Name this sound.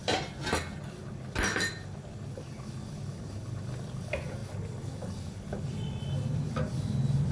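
cooking pan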